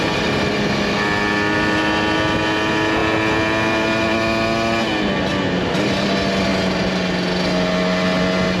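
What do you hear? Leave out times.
Two-stroke Kawasaki Ninja motorcycle engine running under way.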